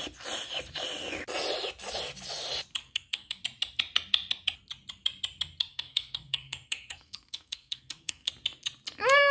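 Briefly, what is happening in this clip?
A person's mouth sounds of pretend eating and drinking.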